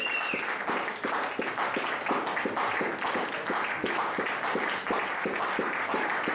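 Audience applauding, a dense steady clatter of many hands clapping. A brief high tone sounds right at the start.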